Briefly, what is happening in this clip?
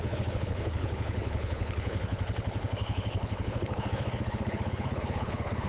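A 2021 Honda Rubicon 520 ATV's single-cylinder engine running steadily under way, its pitch drifting a little as road speed changes.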